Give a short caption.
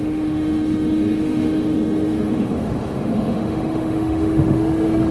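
Fendt 718 tractor towing a Lely D6060 round baler, approaching on a gravel track and growing steadily louder.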